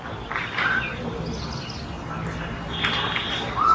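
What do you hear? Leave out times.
Jungle babblers calling: a string of short calls at irregular intervals.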